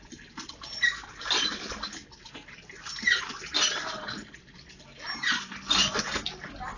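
Cast-iron Dragon hand pump being worked by its lever, squeaking with each stroke about once a second as it draws water from a shallow well.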